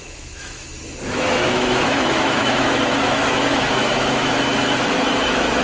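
Wall-mounted electric hand dryer switching on about a second in and then running with a steady, loud blowing rush and a faint hum.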